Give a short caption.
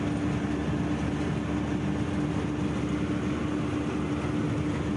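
Truck engine running steadily as the truck drives, a constant hum with an even low rumble and road noise.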